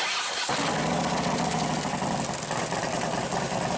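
A vehicle engine starting up. It gives a brief quieter cranking sound, catches under a second in, and then runs loud and steady.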